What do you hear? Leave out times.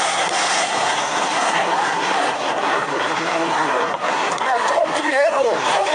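Several banger cars' engines revving together in a destruction derby, their pitches rising and falling over one another, with occasional sharp knocks.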